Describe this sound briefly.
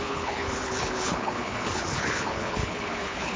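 Street traffic noise.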